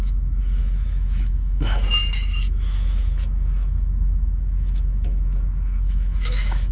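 Metal brake pads and their clips clinking and scraping against the caliper bracket as they are fitted. Two louder scraping clatters stand out, about two seconds in and near the end, over a steady low hum.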